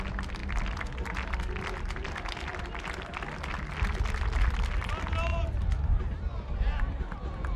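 Spectators clapping in a dense patter of claps, which thins out about four and a half seconds in; voices call out after that.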